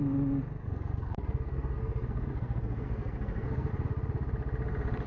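Waterfall's rushing water: a loud, steady, low roar that does not let up.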